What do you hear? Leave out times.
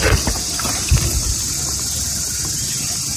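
Steady high-pitched chorus of crickets and other insects, with water trickling.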